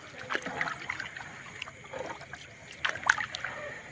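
Water trickling and splattering off a wet fishing net as it is hauled in over a boat's side, with a louder splashy patch about three seconds in.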